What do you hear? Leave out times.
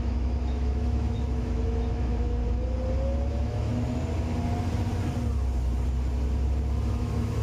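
Volvo B7TL double-decker bus under way, heard from the upper deck: its straight-six diesel pulls with a deep rumble through the ZF automatic gearbox.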